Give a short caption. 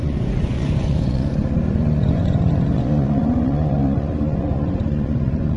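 Motorbike engine running while riding, with wind noise on the microphone.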